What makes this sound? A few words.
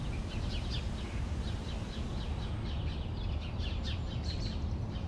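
bird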